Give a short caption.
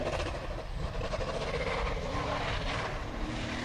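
Unlimited-class Formula Offroad buggy's engine revving hard, its pitch rising and falling over and over as the throttle is blipped, with spinning tyres throwing mud and dirt.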